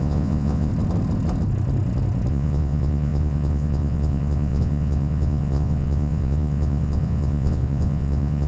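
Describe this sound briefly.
Turbocharged BMW S50B32 3.2-litre inline-six in an E30 M3, idling loudly through its exhaust just after starting.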